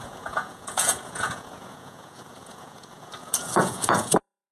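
Stone roller crushing ginger and garlic on a flat stone grinding slab: a few light knocks, then near the end a short burst of loud crunching, scraping strokes that cut off abruptly.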